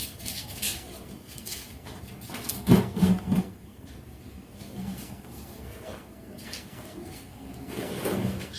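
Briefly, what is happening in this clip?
Indian ringneck parakeet working at a dried popcorn cob with its beak: scattered small clicks, cracks and rustles.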